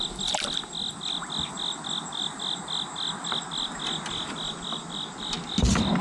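An insect chirping in a steady high pulse, about four chirps a second. A sharp click comes about half a second in, and a louder thump near the end.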